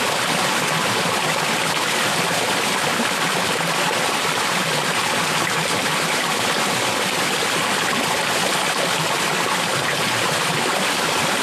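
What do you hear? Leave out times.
Steady running water, a small stream trickling over rocks, with nothing else standing out.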